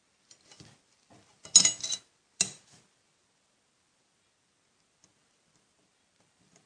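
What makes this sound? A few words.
metal object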